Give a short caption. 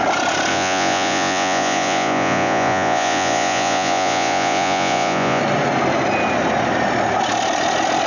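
Caterpillar D9 crawler dozer's diesel engine running loud and steady as the machine moves.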